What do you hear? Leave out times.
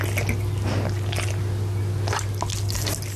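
Goldendoodle chewing and biting rare steak close to the microphone: irregular wet smacks and chewing clicks over a steady low hum.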